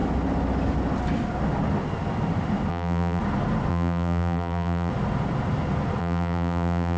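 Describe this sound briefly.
Diesel engine of a JR Shikoku N2000-series diesel railcar heard from inside the passenger cabin, running with a steady low hum.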